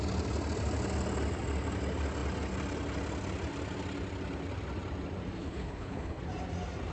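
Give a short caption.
Diesel-electric locomotive engines running with a steady low rumble as two locomotives at the rear of a passenger train pass and draw away, growing gradually fainter.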